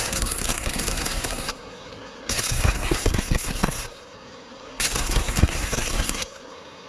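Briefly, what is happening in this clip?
Stick (shielded metal arc) welding of a lap joint between two thin reinforcing bars.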